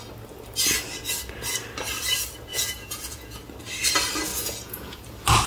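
Silicone spatula scraping fried masala paste off a frying pan into a pot of boiling dal, with soft scrapes and taps. About five seconds in, a quick run of about eight loud, ringing knocks of metal cookware against the pot's steel rim as the last of the masala is knocked off.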